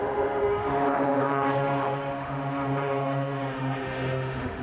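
Piston engines of a formation of small propeller aerobatic planes droning overhead, a steady hum that eases a little near the end.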